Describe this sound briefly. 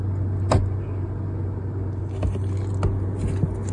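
Aluminium tape and cables being handled.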